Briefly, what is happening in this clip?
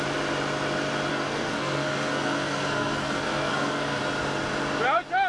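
Boat engine running steadily under way, with rushing water and wind noise.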